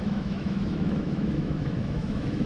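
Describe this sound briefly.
Small motorcycle engine running under way.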